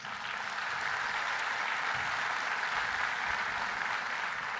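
Audience applauding, the clapping building up over the first half second and then holding steady.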